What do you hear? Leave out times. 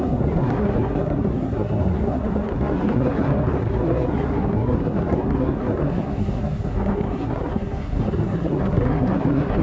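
Airport apron noise from parked jet airliners: a steady engine rumble with a thin high whine, and wind on the microphone.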